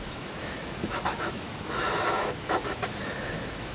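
Marker drawing lines on paper: a few short strokes about a second in, then a longer stroke of about half a second about two seconds in, followed by a couple more short strokes.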